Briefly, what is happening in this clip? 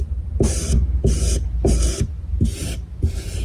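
Wide felt-tip permanent marker rubbed along the edges of a clamped stack of thin wooden planks, a quiet scratchy sound in short irregular strokes as the edges are inked black. A few light knocks from handling the plastic spring clamps and the plank stack are mixed in.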